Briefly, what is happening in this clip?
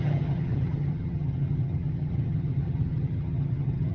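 Steady low rumble and hum of a Boeing 777-300's jet engines and airframe heard inside the cabin as the airliner taxis.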